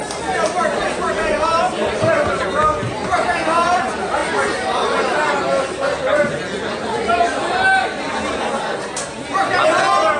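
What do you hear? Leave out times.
Indistinct talking and chatter of several people in a large, echoing room, with no words made out.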